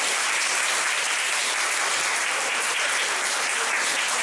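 Audience applauding steadily, a dense, even clapping that holds its level.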